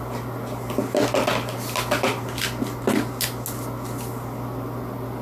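Oracle cards being handled: a quick cluster of short flicks and taps starting about half a second in and ending about two and a half seconds in, over a steady low hum.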